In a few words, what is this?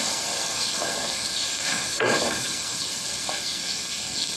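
rooster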